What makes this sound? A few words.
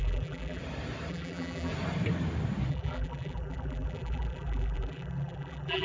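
vehicle horn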